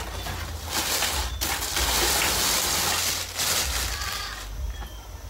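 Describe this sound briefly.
Clear plastic wrapping crinkling and rustling as a ring light is pulled out of its bag, with a few light knocks from handling the box.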